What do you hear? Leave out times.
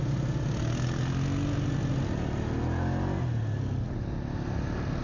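ATV engine running at trail speed, its pitch dipping and rising again a couple of times as the throttle is eased and reopened.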